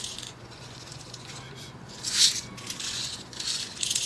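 Steel BBs rattling in a small plastic bottle as they are poured into the loading port of an Umarex Steel Force BB gun, in several short bursts, the loudest about two and a half seconds in.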